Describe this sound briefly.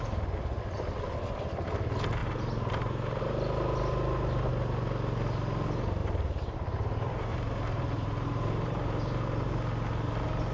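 Small motorbike engine running at an easy cruise, its low hum dipping and rising a little in pitch with speed.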